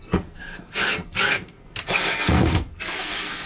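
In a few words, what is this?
drill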